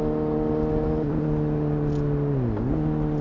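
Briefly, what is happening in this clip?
Kawasaki Ninja ZX-6R's 636 cc inline-four with an Akrapovic exhaust running at a steady cruise, heard from a recorder carried in a bag.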